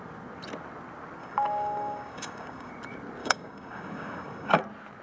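Metal clips and buckles on a motorcycle pet carrier's straps clicking and clinking as they are fastened to the bike, a handful of sharp clicks with one short metallic ding about one and a half seconds in.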